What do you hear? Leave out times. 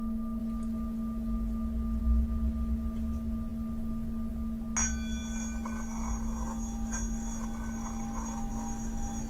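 Himalayan singing bowls ringing in long, steady, overlapping tones, with a low hum strongest underneath.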